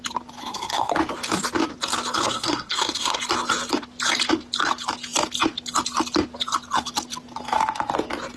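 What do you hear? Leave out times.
Close-miked biting, crunching and chewing of colored ice, with sharp irregular crackles and crunches throughout.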